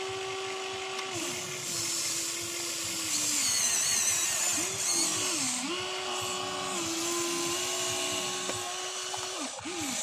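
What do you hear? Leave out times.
Huina radio-controlled excavator's electric motors running with a steady whine that repeatedly dips and bends in pitch as the boom, arm, bucket and swing start, stop and take load while it digs soil and loads a dump truck.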